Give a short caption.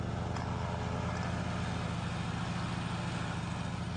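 Toro zero-turn riding mower's engine running steadily under cutting load as it mows grass.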